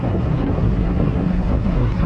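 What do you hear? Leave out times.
Yamaha V Star 1300's V-twin engine running steadily while the motorcycle is under way, with wind buffeting the microphone.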